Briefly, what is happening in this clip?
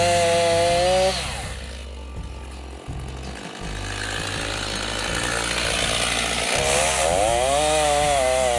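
Gas-powered two-stroke Stihl chainsaw with a long bar bucking a log, its engine pitch rising and sagging as the chain works through the wood. It eases off briefly a few times between cuts.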